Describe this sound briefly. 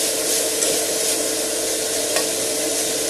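Meat and sliced green chillies sizzling in a hot wok while a spatula stirs and scrapes against the pan, with frequent clinks.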